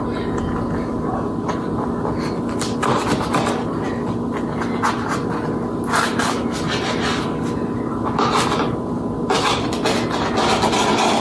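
Kitchen knife sawing through a tray of baked slider rolls on a plastic cutting board: faint scraping, crunching strokes, a few scattered at first and coming faster in the last couple of seconds, over a steady low hum.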